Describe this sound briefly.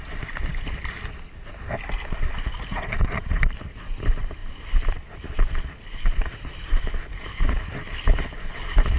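Shallow seawater sloshing and splashing irregularly around a wading angler's legs.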